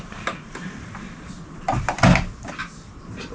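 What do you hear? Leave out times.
Light clicks and knocks from handling a small electric sewing machine and fabric.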